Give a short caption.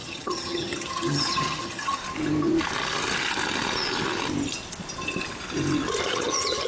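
Water pouring and dripping.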